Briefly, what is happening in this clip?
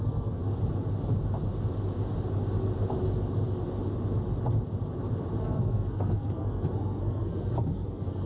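Steady drone of a car cruising at motorway speed, heard from inside the cabin.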